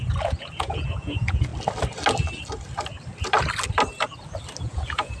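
Wet monofilament gill net being hauled hand over hand over the side of a wooden outrigger boat: scattered clicks, drips and small splashes from the net and water, over a steady low rumble.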